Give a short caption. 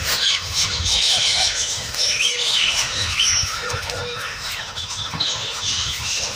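Many short, high bird chirps in quick succession.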